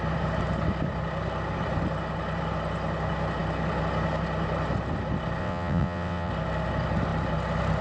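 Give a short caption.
Caterpillar 3406 14.6-litre inline-six turbo diesel in a Kenworth T600 truck idling steadily.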